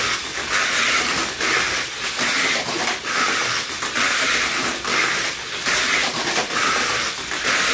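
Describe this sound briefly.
Tamiya Mini 4WD PRO Chevalier running laps on a plastic Mini 4WD track.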